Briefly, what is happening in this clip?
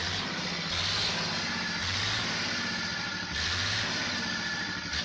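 Bare Universal tractor engine running on a test stand out of its chassis.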